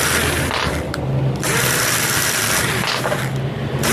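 Rotary tool's abrasive grinding stone scuffing the negative end of a lithium battery cell, in two hissing grinding passes over the tool's steady motor hum, each pass ending with a sharp knock. The negative terminal is being roughened so that solder will take.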